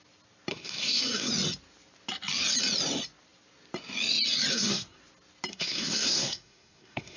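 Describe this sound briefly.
Kitchen knife blade drawn across the fine side of an oiled sharpening stone.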